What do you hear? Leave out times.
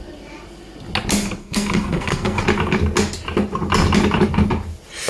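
Broken plastic door handle of a Hotpoint washing machine being pulled and let go again and again, giving a string of irregular plastic clicks and clacks.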